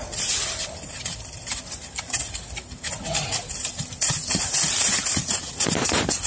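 A donkey's hooves trotting on leaf-covered dirt, a quick irregular run of soft hoofbeats, with a louder brief noise about five and a half seconds in.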